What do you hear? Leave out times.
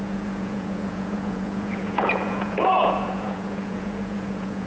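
Steady low hum on the broadcast audio.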